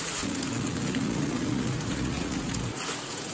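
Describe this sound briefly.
Rice and vegetables sizzling in a hot non-stick pan while being stirred with a wooden spatula, with light scrapes and taps of the spatula.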